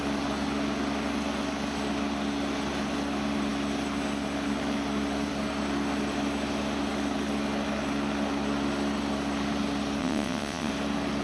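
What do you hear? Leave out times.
AgustaWestland A109 helicopter running on the ground, its twin turboshaft engines and rotor giving a loud, steady hum that does not change.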